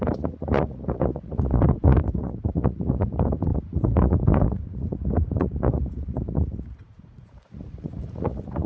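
Footsteps of hikers in crampons crunching up a steep snowy slope, a close, steady run of steps with a brief lull about seven seconds in.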